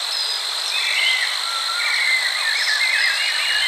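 Forest animal chorus: a steady high-pitched insect drone, joined about a second in by rapid, repeated warbling chirps.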